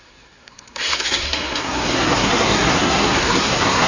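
About a second of near silence, then a sudden switch to the steady, loud hiss of heavy rain pouring down.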